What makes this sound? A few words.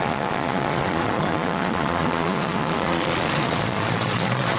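bus engine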